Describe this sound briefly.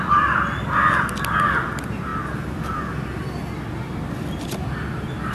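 Outdoor animal calls, likely birds.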